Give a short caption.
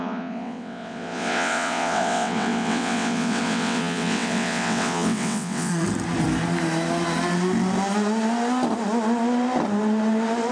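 Skoda Fabia S2000 rally cars' 2.0-litre four-cylinder engines at high revs through a series of flat-out runs, the pitch climbing and dropping sharply with each upshift, lift and downshift.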